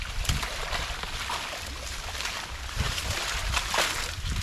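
Water splashing and sloshing in irregular bursts about a second apart, over a steady low rumble.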